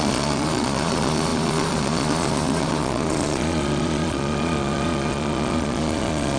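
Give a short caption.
Small engine of a 1972 Snapper Comet 26 riding mower running steadily.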